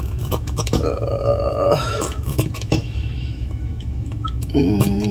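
A nearly empty plastic squeeze bottle of Dijon mustard squeezed and shaken upside down, sputtering air twice in short gurgling bursts, with three sharp knocks. The sputtering comes from the bottle running out of mustard.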